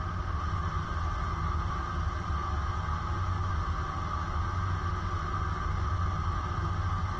Utena, Lithuania, support wires at a dam
contact mics on support wires of the frozen dam